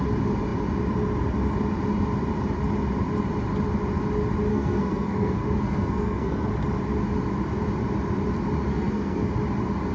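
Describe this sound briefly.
Steady cabin noise inside a Boeing 737 MAX taxiing, its CFM LEAP-1B engines running at low power: an even hum with several held tones over a low rumble.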